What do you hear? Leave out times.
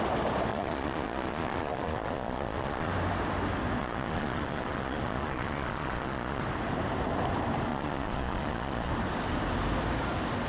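Steady city street traffic noise.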